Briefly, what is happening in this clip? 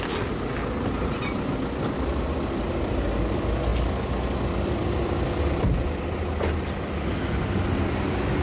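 Car driving at low speed.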